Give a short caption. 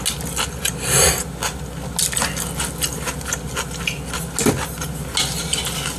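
A person eating soup from a bowl with a spoon, close to the microphone: chewing, with the spoon clinking and scraping against the bowl in many short clicks.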